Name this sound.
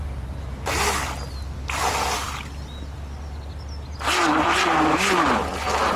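RC boat motor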